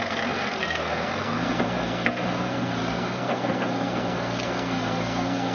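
Hydraulic excavator's diesel engine running steadily, its pitch stepping up about one and a half seconds in as it revs under load, with a few sharp cracks.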